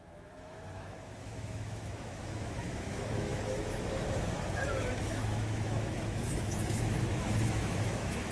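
Street traffic noise fading in over about three seconds to a steady rumble, with faint voices mixed in.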